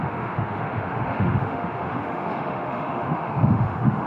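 Wind buffeting the phone's microphone over a steady outdoor hiss, with low rumbling gusts about half a second in and again near the end.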